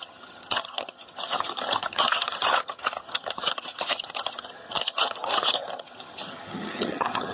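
Shiny foil trading-card pack wrapper crinkling and tearing as the pack is pulled from the box and ripped open, a run of irregular crackles. Near the end it gives way to softer rustling and a few clicks as the cards are handled.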